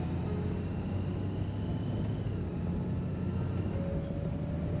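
Honda Gold Wing motorcycle riding along at a steady pace: a low, even engine hum under steady wind and road noise.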